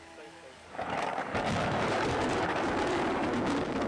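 Thunder: a loud rumble breaks in suddenly about half a second in, with crackling at its start, and keeps rolling.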